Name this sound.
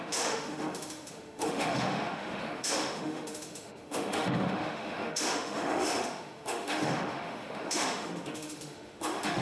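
soil compactor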